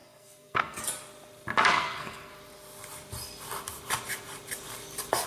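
Two sharp knocks on a wooden cutting board, about a second apart. Then a chef's knife saws through a hard, fully cured paprika-coated pork loin, with a run of small scrapes and clicks against the board.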